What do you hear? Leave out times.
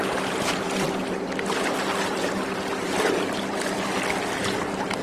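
Steady low motor hum over water noise.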